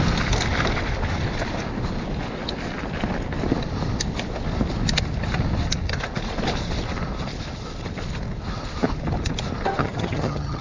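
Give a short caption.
Mountain bike descending a dirt and rock-slab trail: wind buffets the bike-mounted camera's microphone and the tyres roll over dirt and rock.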